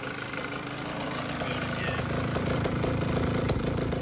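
2021 KTM 125 two-stroke single-cylinder dirt bike engine idling steadily, running on its freshly rebuilt top end just after its first start. It swells louder over a few seconds, then drops back near the end.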